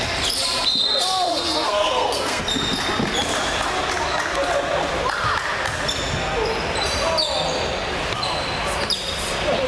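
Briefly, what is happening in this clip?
Basketball bouncing and players moving on a hardwood gym floor, with overlapping indistinct voices of players and spectators echoing in the large hall.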